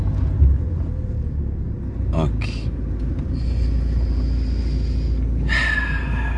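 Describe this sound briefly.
Low, steady engine and road rumble heard from inside a moving car's cabin.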